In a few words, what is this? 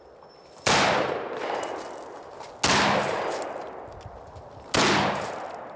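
rifle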